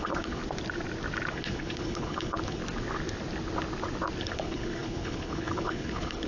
hydrophone in the calm waters of the marina
Platanias, Greece, 26 April 2019